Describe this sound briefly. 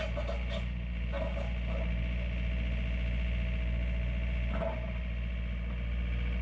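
Takeuchi TB240 mini excavator's diesel engine running steadily while the boom, arm and bucket are worked and the machine swings.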